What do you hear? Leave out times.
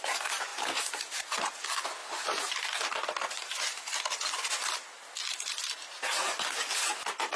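Dense run of small plastic clicks, taps and rustles: contact-lens blister packs handled and set into a clear acrylic drawer organiser, with its small drawers pulled open.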